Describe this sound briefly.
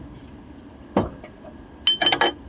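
Tyre-fitting work on an alloy wheel: a string of sharp metal clinks and knocks from tools, wheel and rubber being handled.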